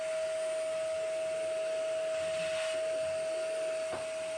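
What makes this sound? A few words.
vacuum cleaner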